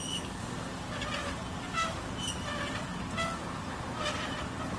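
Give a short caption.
CO-Z automatic sliding gate opener's electric motor running steadily, driving the chain as the gate slides closed.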